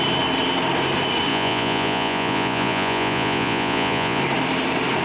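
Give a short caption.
Diesel engine of a Case backhoe loader running steadily while its hydraulic backhoe arm works, loading soil into a tractor trolley.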